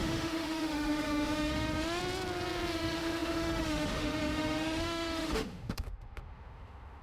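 Brushless Multistar Elite motors and 5-inch propellers of a Shrike FPV quadcopter whining at a steady high pitch, rising briefly about two seconds in. The whine cuts off abruptly about five seconds in, with a few sharp clicks, leaving a quieter background hiss.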